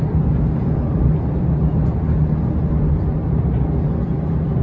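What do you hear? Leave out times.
Sanyo Electric Railway electric train running, heard from inside the front cab: a steady low rumble of wheels on rails and motors.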